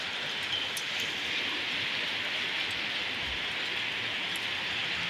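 Heavy rain falling in a steady hiss, with a few faint ticks of drops hitting something close by.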